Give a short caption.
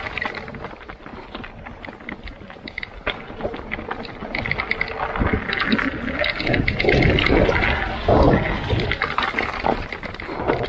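Mountain bike rolling fast down rocky, gravelly singletrack: tyres crunching over loose stones.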